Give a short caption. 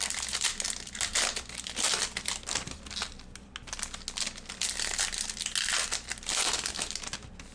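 Foil trading-card pack wrappers crinkling and tearing open: the packs from a 2023 Panini Phoenix H2 football box.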